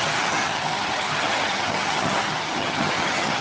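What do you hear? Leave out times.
Steady rushing noise of a pack of electric 17.5-turn 2wd RC buggies racing on a dirt track: brushless motors whining and tyres running over the dirt.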